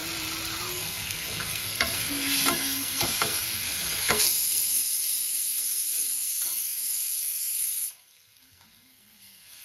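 Food frying and sizzling in a kadhai, stirred with a few sharp clicks and scrapes of the spatula against the pan. The sizzle cuts off suddenly about three-quarters of the way through, leaving a much quieter stretch.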